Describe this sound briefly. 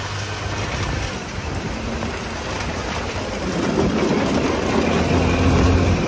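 Off-road buggy's engine running as it drives.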